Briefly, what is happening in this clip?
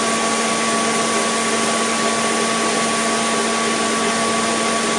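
TIG welder running with a steady electrical hum while tack-welding a stainless steel tube.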